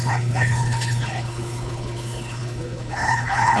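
A long, drawn-out animal call, faint, over a steady low hum.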